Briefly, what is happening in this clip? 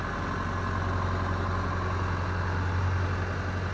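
Renault 656 tractor engine running at a steady speed, heard from the tractor cab, with a low even hum.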